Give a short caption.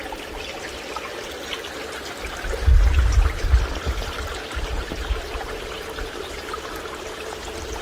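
Mountain stream trickling and flowing over rocks, a faint steady hiss of running water. A few brief low rumbles break in.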